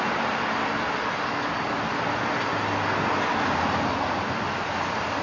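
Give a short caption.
Road traffic noise: cars passing on a city street, the sound swelling and fading as vehicles go by.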